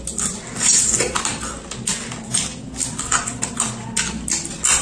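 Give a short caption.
Close-up eating sounds.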